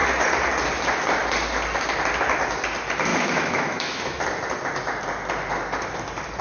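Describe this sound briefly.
A small group of people clapping and applauding.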